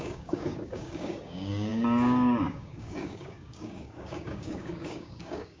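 A cow moos once, a single call of about a second, roughly two seconds in; it is the loudest sound. Under it runs the repeated soft hiss and splash of milk squirting into a steel pail during hand-milking.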